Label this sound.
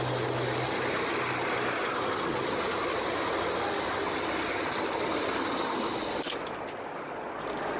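water filling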